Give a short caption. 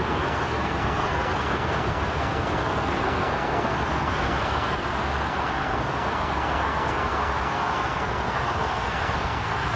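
Boeing 787 airliner's jet engines running as it rolls out along the runway after landing: a steady rushing noise with a low rumble underneath.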